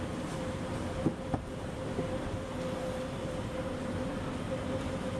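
Steady mechanical hum with a constant whining tone, typical of running workshop machinery, with a couple of light clicks about one and a half seconds in.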